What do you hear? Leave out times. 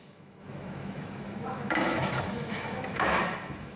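Three sharp plastic clacks from an HP V194 monitor stand: its neck is snapped into the base and the stand is set down on a desk.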